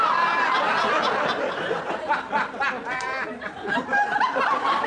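A person giggling and laughing with wordless, high-pitched vocal sounds that rise and fall.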